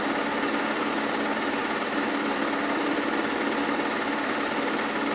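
A small machine running steadily, a constant mechanical whir with hiss that does not change across the picture cuts.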